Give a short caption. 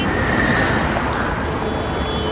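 Steady city street traffic noise with long held car horn blasts.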